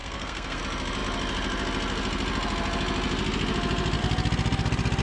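Small Kubota compact tractor's diesel engine running steadily while it pulls a two-furrow plow with a packer through the soil. It gets louder, with a stronger, even chugging pulse, about three and a half seconds in.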